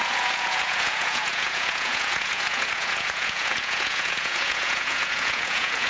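Large theatre audience applauding steadily, welcoming a star's entrance.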